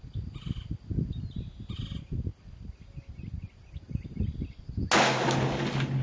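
A single shot from a bolt-action Remington 700 rifle in .308 Winchester firing 175-grain match ammunition, about five seconds in: a sharp loud crack with a tail of about a second and a half. Before it, wind buffets the microphone and a bird chirps a few times.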